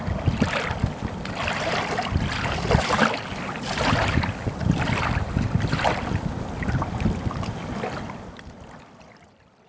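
Small waves lapping onto a sandy lake shore, washing in and out about once a second, with wind buffeting the microphone. The sound fades out near the end.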